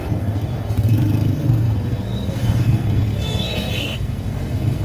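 Street traffic with a motor vehicle engine running close by, louder from about a second in; a brief high-pitched tone sounds about three and a half seconds in.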